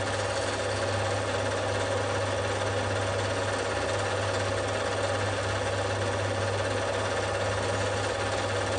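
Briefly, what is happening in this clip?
Home-movie film projector running: a steady mechanical whir with a low hum and a rapid, even chatter from the film mechanism.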